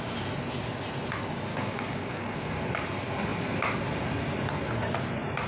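About eight sharp, scattered clicks over a steady hiss: an African grey parrot's beak and claws on the metal wires of its cage as it climbs and plays.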